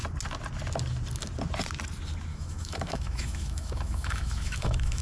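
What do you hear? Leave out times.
Vinyl electrical tape being pulled off the roll and wrapped around a bundle of wires: scattered small crackles and clicks of the tape and handled wires.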